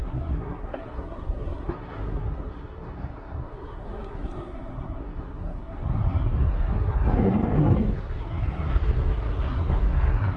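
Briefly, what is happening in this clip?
Wind rumbling on a GoPro microphone while riding a bicycle.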